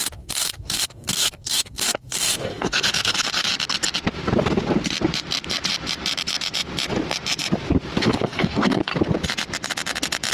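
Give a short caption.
MIG welder stitch-welding sheet-metal floor seams.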